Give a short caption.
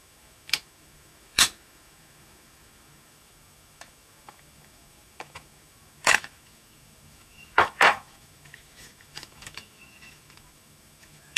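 Sharp clicks and taps from handling the AirPods and their hard plastic charging case. There are about seven, irregularly spaced.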